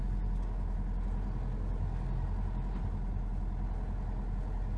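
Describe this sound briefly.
Steady engine and road noise of a motorhome driving along a dirt road, heard from inside the cab.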